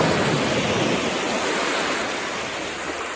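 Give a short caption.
Small waves breaking and washing up a flat sandy beach over a steady hiss of surf.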